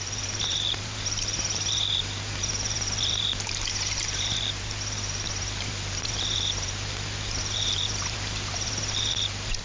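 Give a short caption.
Night ambience of calling insects.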